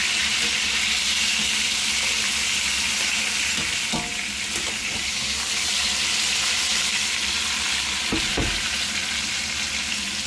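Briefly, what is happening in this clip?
Burbot (eelpout) pieces sizzling as they fry in butter in a nonstick pan, a steady hiss throughout.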